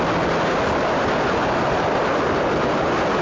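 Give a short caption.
Wind rushing over the microphone of an electric bike ridden fast on a road, with tyre noise.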